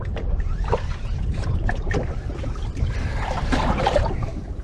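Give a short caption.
Water lapping and sloshing around a small drifting fishing boat, over a steady low rumble of wind, with a few light knocks and clicks from the boat and tackle.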